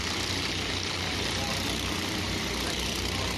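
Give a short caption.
Stoxkart racing kart engines running hard, a steady loud drone.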